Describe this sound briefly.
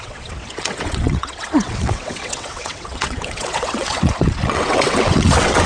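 Wind buffeting the microphone over water lapping against the rocks, with scattered knocks of handling.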